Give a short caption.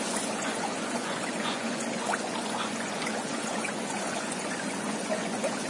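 Small river flowing over a shallow stretch: a steady, gentle splashing and babbling of water.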